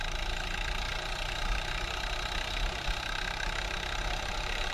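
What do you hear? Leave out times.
A 200cc four-stroke go-kart engine running under load, heard onboard through a sealed waterproof camera housing and a low-quality mic, with a heavy low rumble beneath the engine note. The higher part of the sound dips away briefly a few times.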